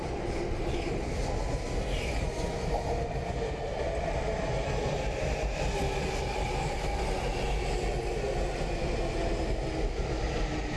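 Toei Mita Line 6500-series electric train running past close by: a loud, steady rumble of wheels on rails with a faint whine that slides in pitch.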